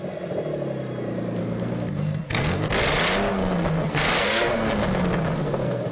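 Toyota 2JZ inline-six engine, on short open exhaust pipes, being revved repeatedly, its pitch climbing and dropping back several times with a harsh blare at the top of each rev. The engine is newly running on a basic first tune.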